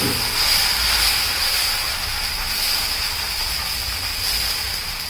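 Dosa batter sizzling on a hot tawa as a ladle spreads it out: a steady hiss.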